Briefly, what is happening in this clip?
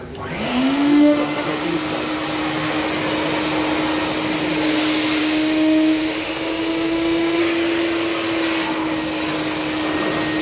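Drum-type wet-and-dry vacuum cleaner switched on.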